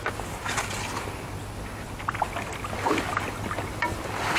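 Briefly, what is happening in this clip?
Water splashing as a small hooked carp is drawn in and landed in a landing net: scattered small splashes and light clicks.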